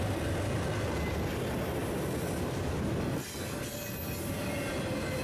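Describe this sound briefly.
Double-stack intermodal well cars rolling past on steel wheels and rail.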